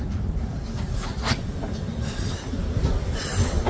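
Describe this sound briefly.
GWR 4200 Class 2-8-0 tank engine No. 4277 passing close by at low speed, its wheels clicking and rumbling over the rails.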